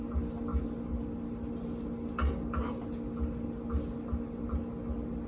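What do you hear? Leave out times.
Light irregular knocks and taps from a skillet being handled on a gas stove grate.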